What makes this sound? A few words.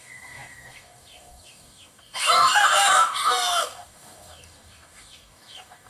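rooster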